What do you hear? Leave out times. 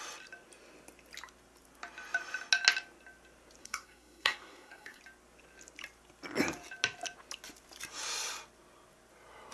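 Close-up eating sounds: chewing and crunching food, with stainless-steel chopsticks and spoon clicking against a metal bowl.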